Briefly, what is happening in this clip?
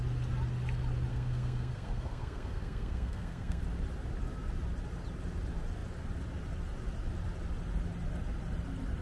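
Downtown street ambience: a steady rumble of city traffic.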